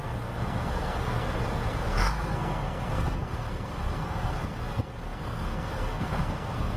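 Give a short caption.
Caterpillar 3126 7.2-litre inline-six diesel of a Ford F750 truck idling steadily.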